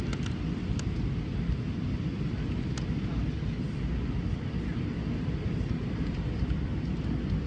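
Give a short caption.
Steady low rumble of an Airbus A320's engines and airflow, heard from inside the passenger cabin in flight.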